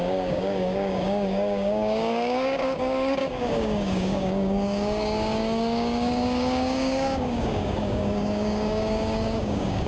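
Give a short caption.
Car engine pulling hard through the gears, its pitch climbing and dropping at each shift.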